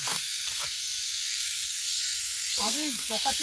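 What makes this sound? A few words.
voice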